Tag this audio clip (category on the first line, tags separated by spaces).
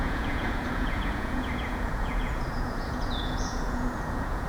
Soundscapes > Nature
nature sound-installation raspberry-pi weather-data alice-holt-forest soundscape Dendrophone natural-soundscape phenological-recording artistic-intervention modified-soundscape data-to-sound field-recording